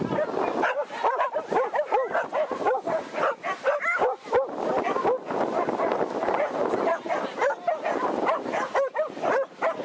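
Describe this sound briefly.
A dog barking and yipping rapidly, almost without pause: the excited barking of a dog running an agility course.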